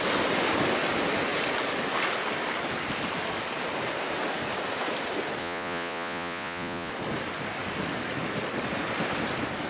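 Ocean surf washing steadily against a rocky shore, with wind on the microphone.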